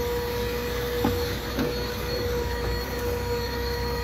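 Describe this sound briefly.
Vacuum cleaner running steadily with a constant motor whine.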